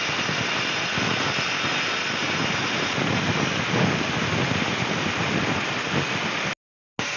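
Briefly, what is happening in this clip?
Electric angle grinder with an abrasive cutting disc running under load as it cuts through the neck of an unglazed clay pot, a loud steady grinding hiss.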